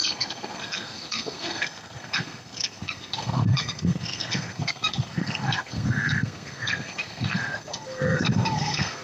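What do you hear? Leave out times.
A large flock of waterbirds calling, many short overlapping calls.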